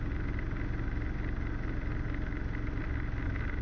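Robinson R22 helicopter's engine and rotor running steadily, heard from inside the cockpit, sitting on the ground with the collective fully down.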